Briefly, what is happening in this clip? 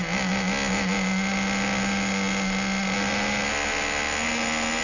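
Traxxas Nitro 4-Tec's small nitro engine running on its first start.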